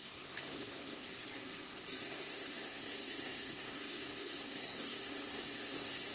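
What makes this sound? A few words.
faucet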